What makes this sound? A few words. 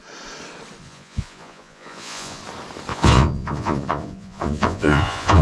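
metal door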